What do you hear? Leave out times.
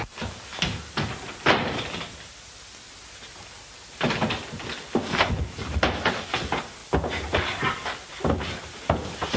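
Scuffle and chase around a room: a dense, irregular run of thumps, bangs and knocks from running feet and furniture being knocked about.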